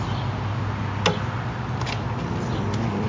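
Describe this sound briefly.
Scattered clicks and taps of dog claws and paws on a wooden deck as a golden retriever and a golden retriever puppy tug on a rope toy.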